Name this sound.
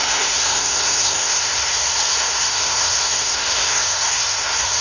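angle grinder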